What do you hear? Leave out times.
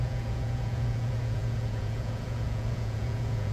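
Steady noise of a Bombardier Challenger 350 jet and its Honeywell HTF7350 turbofans: a loud, even low hum with faint higher tones, unchanging in pitch.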